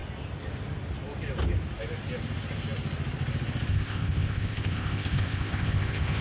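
A motorcycle engine running close by, a low pulsing rumble that grows louder over the last few seconds. There is a single sharp knock about a second in.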